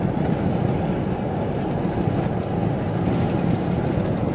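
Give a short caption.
A car driving on a road.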